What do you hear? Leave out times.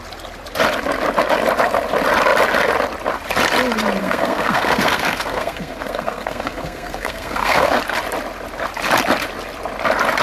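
Water splashing in repeated bursts as water is poured over snails in a wicker basket and the basket is rinsed in a shallow stream.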